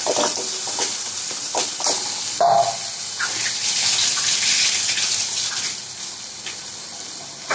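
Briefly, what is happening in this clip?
Metal spatula clinking and scraping in a pan while a paste of ground onion, garlic and ginger fries in oil.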